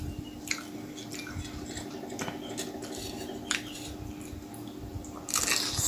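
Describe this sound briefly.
Pani puri being eaten: crisp hollow puri shells cracked open with a finger and bitten, with wet chewing and crunching and occasional light clinks of steel tableware, in scattered short bursts between quieter stretches.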